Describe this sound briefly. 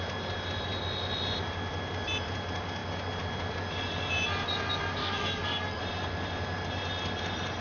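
Diesel-electric locomotive hauling a passenger train slowly out of the station around a curve.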